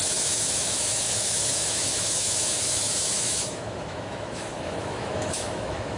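Compressed-air paint spray gun hissing steadily as it sprays a wet bed coat onto a car bumper, then cutting off about three seconds in. The steady low rumble of the paint booth's air handling runs on underneath.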